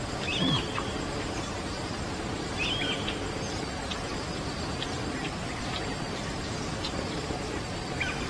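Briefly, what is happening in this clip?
Rural outdoor ambience: insects keep up a steady high-pitched drone.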